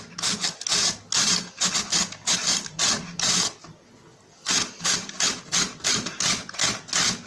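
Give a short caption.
Peeled raw green mango being grated on the coarsest side of a stainless steel box grater.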